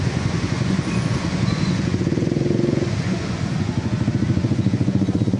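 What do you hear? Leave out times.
Motorcycle and road-traffic engines running together at close range.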